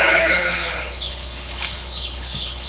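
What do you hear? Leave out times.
A sheep bleating.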